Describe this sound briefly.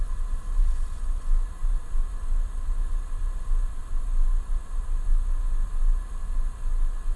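Low, fluctuating rumble with a faint steady hiss: the Falcon 9 first stage's Merlin engines firing during ascent.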